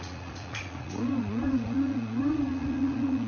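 American Pit Bull Terrier whining: one low voice that wobbles up and down several times, then holds and drops at the end. A few sharp clicks come before it.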